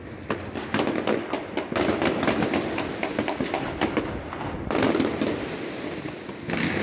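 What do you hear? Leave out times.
Many fireworks going off at once: constant crackling and banging from rockets and firecrackers.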